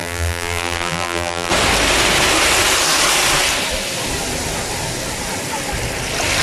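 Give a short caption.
Sea surf washing onto the shore.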